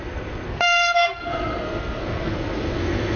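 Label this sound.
freight train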